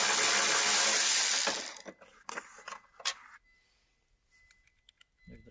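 Yato YT-82902 12-volt cordless impact ratchet running on a bolt for about two seconds, then stopping; a few sharp clicks follow.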